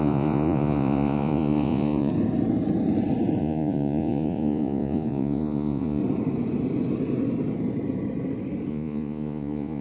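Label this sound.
gas forge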